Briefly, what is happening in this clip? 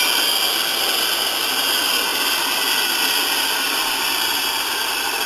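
Brook 2 hp single-phase capacitor-start induction motor running unloaded at full speed after a soft-start ramp, with a steady electric hum and whine.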